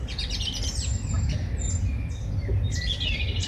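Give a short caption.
Several songbirds singing at once, with overlapping chirps, fast trills and rapid runs of repeated notes.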